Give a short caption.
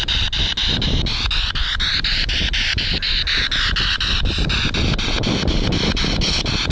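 Spirit box radio scanner sweeping through stations.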